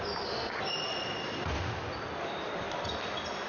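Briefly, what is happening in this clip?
Table tennis ball being struck by bats and bouncing on the table during rallies: short, sharp clicks at irregular intervals.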